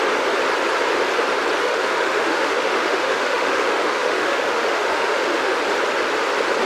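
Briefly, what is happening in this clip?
Wide river flowing, a steady, even rush of water over its rippling surface.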